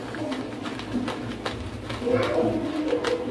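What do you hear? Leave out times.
Close-up chewing of dry baked-clay chunks, a run of sharp crunching clicks. A low, wavering cooing sound runs beneath it.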